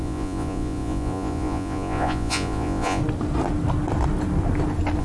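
A person chewing grilled pork belly close to the microphone, with a string of short wet mouth clicks in the second half, over a steady low hum.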